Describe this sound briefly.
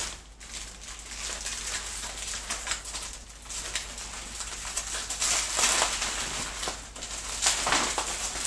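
Bubble wrap crinkling and rustling as it is handled and pulled off a wrapped bow, in a run of irregular crackles.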